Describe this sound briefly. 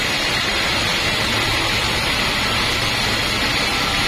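Vertical band sawmill running steadily, its blade ripping lengthwise through a teak slab: an even, unbroken saw noise.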